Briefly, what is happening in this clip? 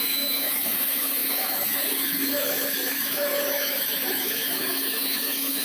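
HDPE pipe extrusion line running: steady machine hum and motor noise.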